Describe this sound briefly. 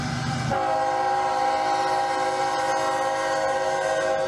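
Diesel locomotive air horn sounding two long blasts, several notes at once, over a steady low engine rumble.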